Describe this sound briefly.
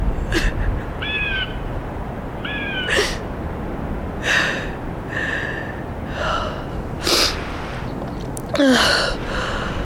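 A young woman crying quietly: a series of short, shaky breaths and sighs, with a few stronger sobs whose voice breaks and falls in pitch.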